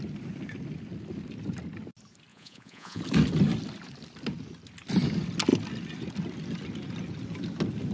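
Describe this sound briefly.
Thin sheet ice breaking against a plastic kayak's hull and paddle.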